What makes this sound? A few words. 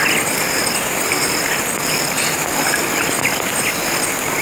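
insect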